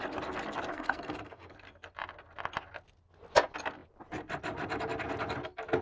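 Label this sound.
ratchet wrench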